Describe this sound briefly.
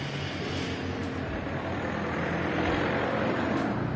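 Street traffic.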